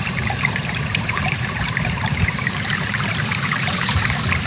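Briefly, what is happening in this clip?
Small stream flowing steadily.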